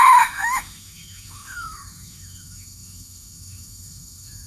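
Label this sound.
rooster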